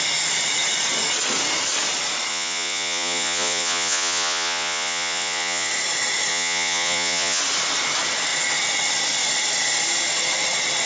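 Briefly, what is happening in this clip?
Roll forming machine running: a steady mechanical whir and hiss with high whining tones, broken by a few short clicks.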